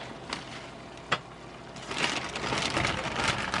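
Plastic bag of baby spinach crinkling and leaves rustling as the spinach is tipped into a frying pan, getting louder and denser about halfway through, with a sharp click just after a second in.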